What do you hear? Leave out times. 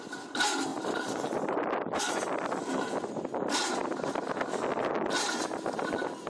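Electric PC strand pusher machine running, driving steel prestressing strand through a duct.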